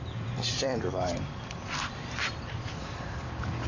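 A few short rustling footsteps on garden grass and soil about halfway through, over a faint steady low hum.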